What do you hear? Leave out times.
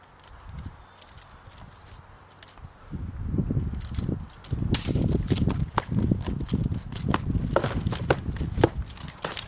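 Sword-and-shield sparring between two armoured fighters.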